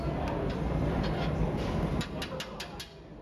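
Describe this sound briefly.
Steady low rushing noise from the gas-fired glass furnace.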